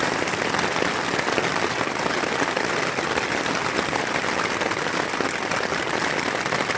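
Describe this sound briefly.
Steady crackling noise, even and unchanging, with no single sound standing out.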